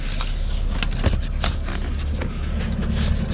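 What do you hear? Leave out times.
Hands working at a car dashboard speaker and its wiring.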